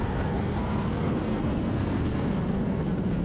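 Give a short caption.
Kawasaki Ninja ZX-10R inline-four, fitted with a full-system exhaust with the catalytic converter removed, heard while riding.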